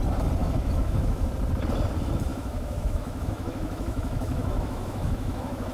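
Suzuki DR650's single-cylinder engine running at low speed, gradually getting quieter.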